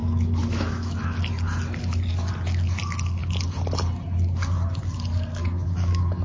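A Maltese dog chewing and crunching pieces of vegetable fed by hand, in a run of quick, irregular chews, over a steady low hum.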